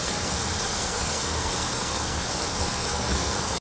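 Thick lamb curry sauce, with a little added oil, sizzling and bubbling steadily in a frying pan over a gas burner as it reduces. It cuts out briefly near the end.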